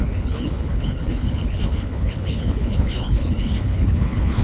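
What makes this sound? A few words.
engine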